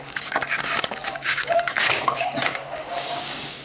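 Small hard plastic toy pieces being handled: a string of quick clicks and knocks as the house and its lid are turned over, then a brief rustle near the end.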